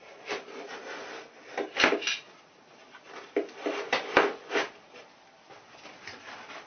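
Sharp knocks, clatter and rubbing as a metal telescope mount head (iOptron CEM25p) is handled and pressed down into the foam inserts of an aluminium carry case. The knocks come thick in the first five seconds and thin out near the end.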